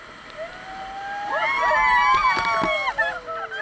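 Several rafters whooping and yelling together as the raft runs a whitewater rapid. Their voices build to a peak about two seconds in, then one long call falls away, and a sharp knock or splash comes near three seconds in.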